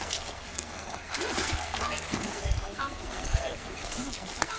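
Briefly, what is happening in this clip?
Lake water splashing and sloshing around a swimming Newfoundland dog and a person wading beside it, with people's voices in the background.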